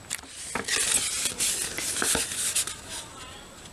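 Shiny plastic ration food pouch crinkling and rustling as it is handled close to the microphone, with a sharp click about a third of a second in.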